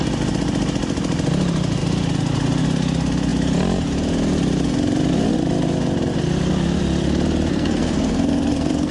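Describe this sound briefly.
KTM 300 two-stroke enduro bike engine running under load on a rough trail, its revs rising and falling over and over as the throttle is worked. Heard close up from the rider's own bike.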